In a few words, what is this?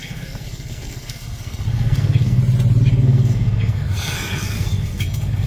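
engine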